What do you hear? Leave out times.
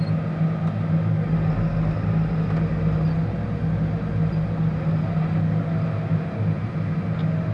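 John Deere farm tractor's engine running steadily under load while plowing snow, heard from inside the closed cab.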